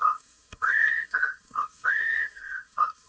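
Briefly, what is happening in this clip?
A person whistling a tune: a single line of short notes stepping up and down.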